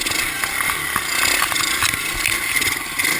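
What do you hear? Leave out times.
110cc pit bike's single-cylinder four-stroke engine running while being ridden over a rough grass track. It has frequent irregular knocks and rattles as the bike jolts over bumps, with a few sharp loud knocks.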